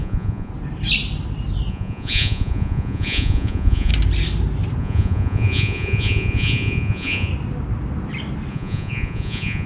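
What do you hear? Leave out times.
Small birds chirping and calling.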